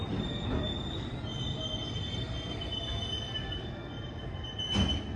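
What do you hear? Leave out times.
Container freight train rolling past.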